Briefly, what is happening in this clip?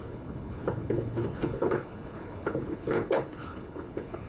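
Hand screwdriver work fitting a metal folding lid stay to a wooden toy box: irregular clicks and knocks of metal on wood as the screws are turned and the stay is handled.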